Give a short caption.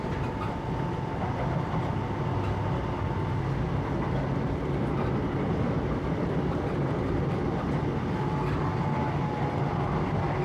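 Passenger train running along the line, heard from inside a carriage: a steady rumble of wheels on rail with a faint steady whine.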